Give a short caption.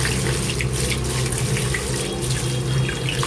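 Tap water running and splashing over fruit held under it and onto a plastic fruit basket in a plastic sink as the fruit is rinsed by hand.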